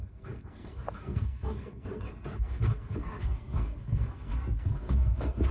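An Alaskan Malamute and a golden retriever puppy play-fighting: irregular scuffling and soft bumps of bodies and paws, with a louder thump about four and a half seconds in.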